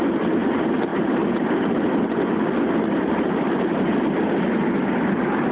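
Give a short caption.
Steady rumble of road, engine and wind noise inside a car cruising at highway speed, about 90 km/h.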